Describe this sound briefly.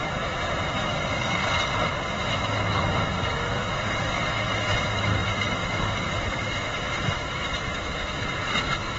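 Tractor-driven forestry mulcher running while it grinds brush: the tractor engine and the spinning mulcher drum drone steadily.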